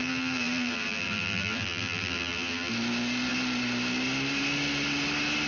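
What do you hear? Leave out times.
Pit bike's small single-cylinder engine, heard on board, running hard at speed; its pitch falls and rises again several times with the throttle through the corners.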